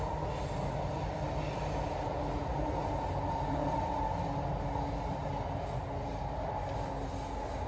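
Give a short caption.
MTR Kwun Tong Line C-train metro car running at speed, heard from inside the carriage.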